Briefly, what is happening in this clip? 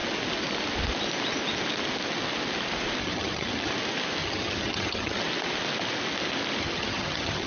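Light rain falling.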